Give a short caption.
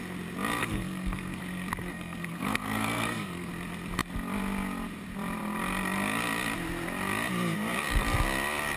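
Yamaha sport quad's single-cylinder four-stroke engine heard onboard at racing speed, revving up and dropping back again and again through shifts and corners. Wind rushes over the microphone, and there are several sharp thumps as the quad hits bumps.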